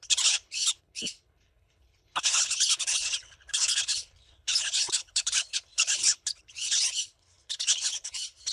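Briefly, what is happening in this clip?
Several green-cheeked conure chicks giving raspy begging calls in rapid, repeated bursts with short breaks, typical of unweaned parrot chicks at a hand-feeding with a syringe.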